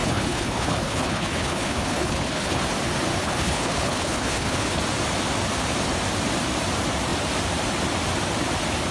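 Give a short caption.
Fast mountain river rushing over boulders in whitewater rapids: a loud, steady, unbroken rush of water.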